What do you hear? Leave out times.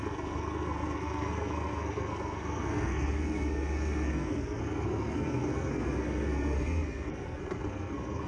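Triumph Tiger Explorer XRx motorcycle's three-cylinder engine running while riding, its pitch rising and falling a few times as the revs change.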